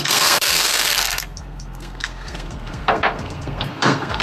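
A power tool driving a socket runs in one loud burst of about a second, backing out a painted-over bolt, followed later by a few sharp metallic clicks.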